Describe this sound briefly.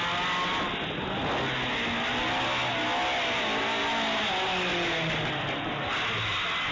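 Ford Escort drift car's engine revving hard, rising and falling in pitch as the car is thrown sideways round the track.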